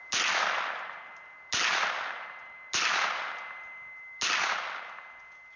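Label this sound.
gunshot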